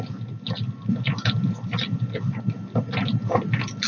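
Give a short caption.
A person eating noodles up close.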